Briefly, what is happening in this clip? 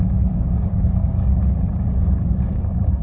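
Pickup truck's engine and drivetrain running at low speed, heard from inside the cab.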